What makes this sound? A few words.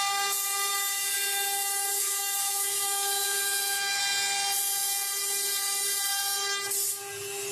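CNC router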